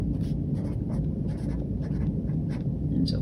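Felt-tip marker writing on lined spiral-notebook paper: a run of short scratchy strokes as the words are written out.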